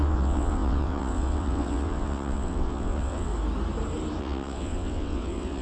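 A steady, low engine-like rumble with a hiss over it, starting abruptly, with a faint high whine running above it.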